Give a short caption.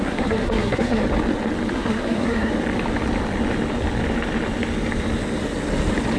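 Mountain bike being ridden over a rocky trail: a steady rumble of tyres on rock and gravel, with scattered clicks and rattles from the bike, over a steady low hum.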